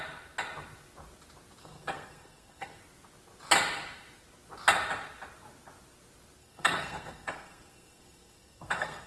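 Socket ratchet clicking in nine short, irregular strokes, the loudest about three and a half and four and a half seconds in, as a nut is tightened down by hand.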